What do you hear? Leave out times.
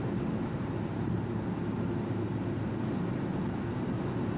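Steady vehicle rumble, holding an even level throughout without rising or falling.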